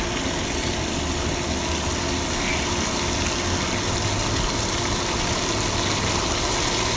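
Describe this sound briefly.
Steady outdoor noise of wind on the microphone and the spray of the pond's fountain, with a faint steady hum.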